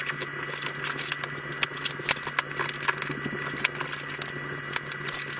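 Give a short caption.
Workshop handling and drilling sounds sped up about eightfold.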